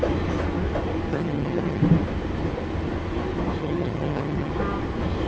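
Interior running noise of a Nankai 9000 series electric train at speed: a steady rumble with the wheels clicking over the rail joints, and one louder knock about two seconds in.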